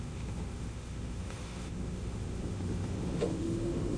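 Steady low rumble, with a faint thin tone coming in about three seconds in and a brief click just after.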